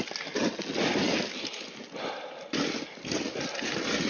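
Hiking boots crunching and sliding on loose rock scree while stepping down a steep slope, in irregular steps with one sharper crunch near three seconds in.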